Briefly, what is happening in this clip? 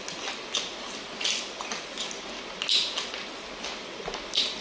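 Close-miked chewing of fried chicken with crispy fried-batter crumbs (ayam kremes).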